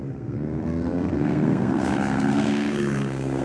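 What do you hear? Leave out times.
Supermoto motorcycle engines racing past, more than one at once, repeatedly revving up through the gears and dropping off for the corners.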